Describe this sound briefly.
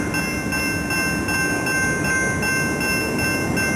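A train running on rails: a dense, continuous rolling noise with a fast, even pulse and several steady high ringing tones over it.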